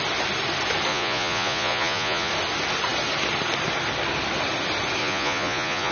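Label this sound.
rain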